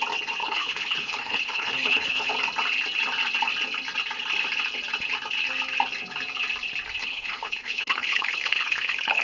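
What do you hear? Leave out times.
Battered potato slices deep-frying in a large pot of hot oil, a steady sizzle thick with small crackles and pops.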